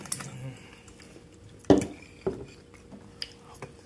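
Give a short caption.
Close-up mouth sounds of someone eating soft cooked broccoli and carrots with cheese: quiet chewing with small wet clicks.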